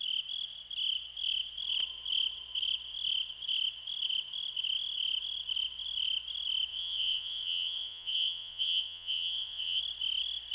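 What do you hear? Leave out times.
Insect chirping in a steady rhythm.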